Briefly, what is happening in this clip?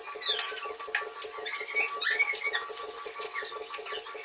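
A cloth rubbed over a porcelain sink, giving short squeaks and scrapes.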